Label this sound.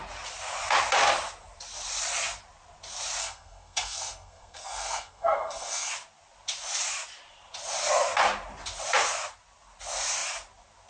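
paintbrush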